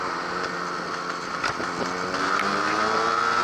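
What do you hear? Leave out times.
Yamaha RXS100's two-stroke single-cylinder engine running while riding along.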